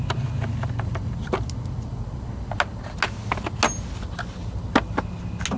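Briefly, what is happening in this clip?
Hand tools clinking and tapping against the sawmill's steel frame and cable fittings.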